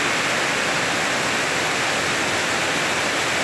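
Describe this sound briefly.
Heavy rain pouring down, a loud, even hiss that holds steady throughout.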